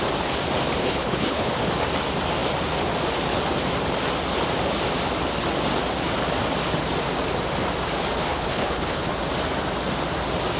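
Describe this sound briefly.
Steady rush of churning sea water.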